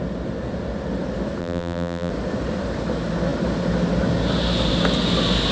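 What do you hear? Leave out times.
Articulated electric tram approaching and passing close, wheels rumbling on the rails under a low steady hum, growing louder as it nears.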